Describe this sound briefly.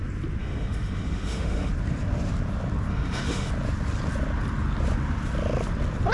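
Black cat purring steadily close to the microphone.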